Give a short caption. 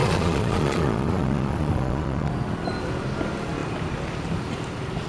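Small pickup truck engines running as loaded trucks drive slowly past, the engine note stepping up and down, with voices in the background.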